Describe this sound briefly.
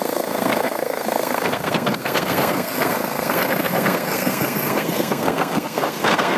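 ADAC Eurocopter EC135 rescue helicopter's turbines and rotor running up on the ground and lifting off.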